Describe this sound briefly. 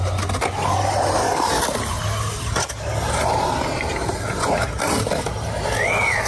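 Skateboard urethane wheels rolling and grinding over a concrete bowl, with repeated sharp clacks and knocks from the board, trucks and tail hitting the concrete and coping.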